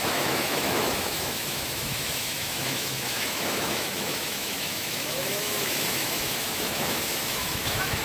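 Heavy wind-driven downpour, a dense steady hiss of rain pelting a fabric gazebo canopy and the ground around it.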